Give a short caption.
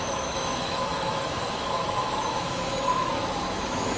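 City buses pulling away at a bus loop: a steady traffic rumble with a faint high whine that glides up and down.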